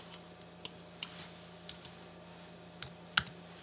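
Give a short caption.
Keystrokes on a computer keyboard.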